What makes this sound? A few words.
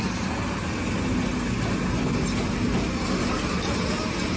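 telehandler engine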